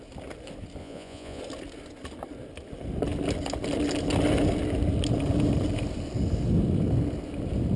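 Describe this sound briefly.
Mountain bike riding down a dirt trail.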